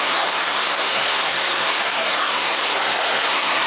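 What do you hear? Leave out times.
Wood chips pouring from an overhead chute into a chip truck's trailer, a dense, steady hiss of falling chips.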